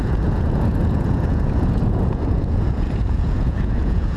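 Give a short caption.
Riding noise from a camera mounted on a moving bicycle: a steady low rumble of wind on the microphone and tyres on the road.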